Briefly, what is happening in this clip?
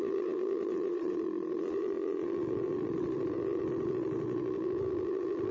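Dirt bike engine running steadily under way, heard from the rider's seat, its pitch holding with slight wavers.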